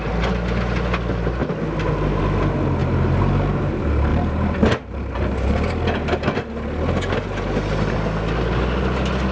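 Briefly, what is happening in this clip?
Tata backhoe loader's diesel engine running, its pitch shifting as the revs change while it moves. Scattered clicks and knocks sound over it.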